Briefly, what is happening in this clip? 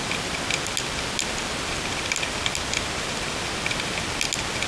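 Sharp, short underwater clicks, about a dozen at irregular intervals over a faint hiss, typical of snapping shrimp.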